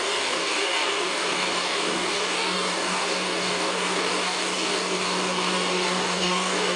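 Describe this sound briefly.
NutriBullet blender running steadily as it purées a fruit-and-oil dressing.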